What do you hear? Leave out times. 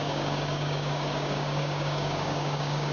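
Electric vibrating table for paver-block moulds running steadily: a loud constant hum with dense, even noise over it.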